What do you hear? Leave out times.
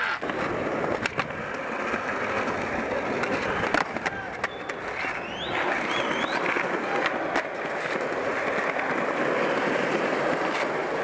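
Skateboard sounds across several short street clips: urethane wheels rolling on concrete and asphalt, with sharp clacks from tail pops, landings and the board hitting the ground. The sound changes abruptly several times as one clip cuts to the next.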